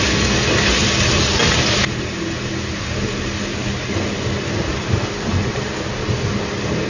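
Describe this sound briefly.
A spatula stirring and scraping melting butter in a stainless steel frying pan.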